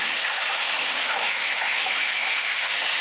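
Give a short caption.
Chicken pieces deep-frying in hot oil in a pan.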